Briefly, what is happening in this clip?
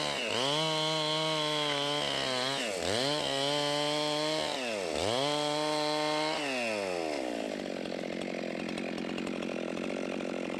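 Gas chainsaw at full throttle, cutting through a dead maple log, its pitch sagging now and then under load.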